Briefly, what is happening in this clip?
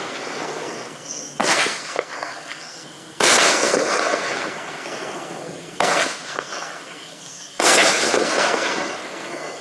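Consumer fireworks cake with 1.4-inch tubes firing shot after shot.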